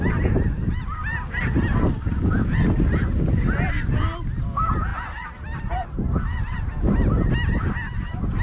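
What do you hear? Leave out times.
A large flock of snow geese calling constantly overhead, a dense clamour of many overlapping honks.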